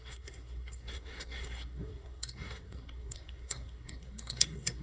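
Small metallic clicks and taps from handling a removed diesel injector pump and its fuel line fitting, scattered and bunched together in the second half, with one sharper click about four and a half seconds in.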